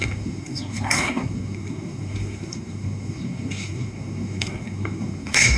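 Handling noises from gloved hands moving a wire coil and multimeter test leads on a tabletop. There is a soft rustle about a second in, then a sharp click about five and a half seconds in and a smaller one about a second later, over a faint steady low hum.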